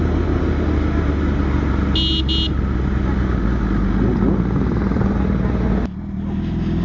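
Sportbike engine running steadily at low speed in traffic, with road noise; two short high toots sound about two seconds in. After a sudden change near the end, an engine revs up with a rising pitch.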